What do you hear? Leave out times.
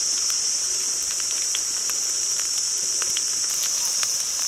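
Cutlets shallow-frying in oil on a flat iron pan (tawa).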